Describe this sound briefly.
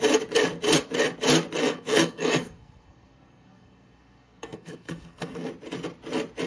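Hand deburring tool scraping around the freshly hacksaw-cut steel end of a shotgun barrel, removing the burrs.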